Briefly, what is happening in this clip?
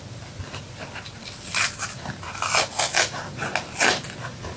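Fingers plucking and tearing yellow foam sponge away from the green scourer layer of a kitchen scrub sponge: short, scattered rips and crackles, sometimes in small clusters.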